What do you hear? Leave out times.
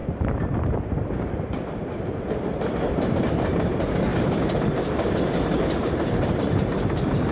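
An R142 subway train running on the elevated steel tracks, its wheels rumbling and clattering more loudly as it draws alongside.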